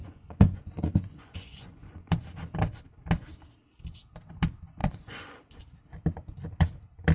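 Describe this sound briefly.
Fingers and fingernails scratching, picking and pressing at a brittle eggshell vinyl sticker on a cutting mat, making irregular taps, thuds and scrapes as the sticker crumbles into flakes.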